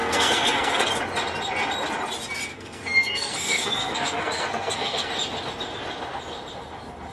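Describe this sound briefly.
Shantui crawler bulldozer at work: a steady low engine drone under the grinding, squealing and clanking of its steel tracks, swelling and easing in long surges as it pushes stones.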